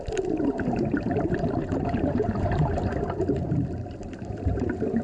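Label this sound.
scuba bubbles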